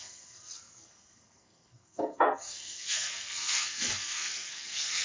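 A short knock about two seconds in, then a plastic shopping bag rustling as it is handled, heard as a crackly hiss with repeated soft swells.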